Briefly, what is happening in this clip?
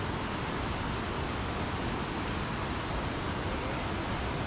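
Fast, swollen river rushing over rocks: a steady, even rush of white water.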